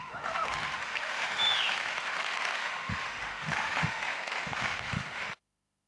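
Audience applauding. The applause runs dense and even, then cuts off suddenly about five seconds in.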